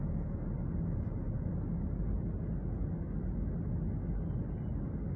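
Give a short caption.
Steady low road and engine noise heard inside a moving car's cabin at highway speed.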